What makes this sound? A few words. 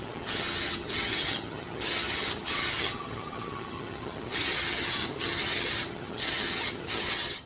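spray can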